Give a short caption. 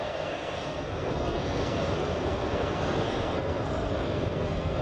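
Jet engines of a taxiing Ryanair Boeing 737-800 running steadily, a continuous whine over a broad rush.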